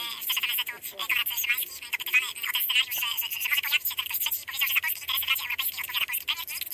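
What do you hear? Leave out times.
Tinny, high-pitched talking with no clear words.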